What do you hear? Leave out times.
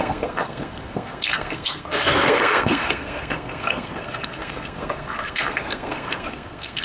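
Naengmyeon cold noodles being slurped, with wet chewing between.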